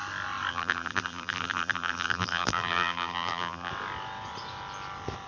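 Several bamboo kite hummers (sawangan) on kites high overhead, humming in the wind. They make a dense chorus of wavering, warbling high tones that is loudest in the first half and fades toward the end.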